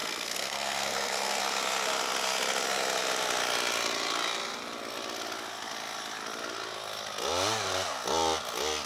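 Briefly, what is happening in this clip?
Stihl MS 440 two-stroke chainsaw with a 63 cm bar cutting into the base of a spruce trunk.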